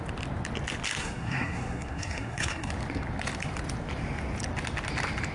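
Small clear plastic bag crinkling and crackling in the hands as a dried cricket is tipped out of it into a palm; faint scattered crackles, the loudest about half a second in.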